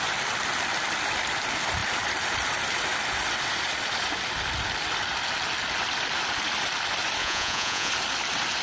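A dense school of pangasius catfish thrashing at the pond surface in a feeding frenzy: a continuous, steady rush of splashing water.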